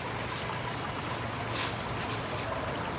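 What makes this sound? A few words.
ambient noise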